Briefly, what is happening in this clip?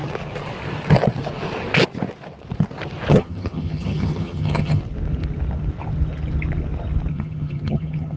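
Muffled water noise picked up by a camera held just below the sea surface: a steady low rumble.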